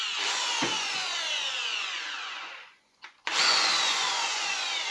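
Fiolent electric drill's motor whining in two short runs, working again after a burnt-off wire on its switch terminal was resoldered. Each run starts suddenly and falls in pitch as the trigger is let go and the motor spins down; the second run starts about three and a half seconds in.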